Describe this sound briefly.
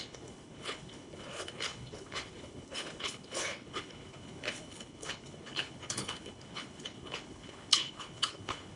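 Close-up eating sounds of a person chewing a mouthful of bún bò Huế noodles and beef, with many irregular short clicking sounds.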